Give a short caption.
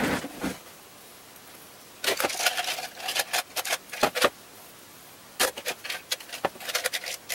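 Pencil scratching across paper in quick hatching strokes.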